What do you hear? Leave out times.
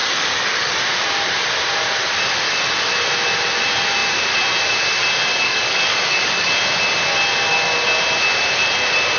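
O-gauge three-rail model trains running around the layout: a loud, steady rolling rumble of wheels on the track.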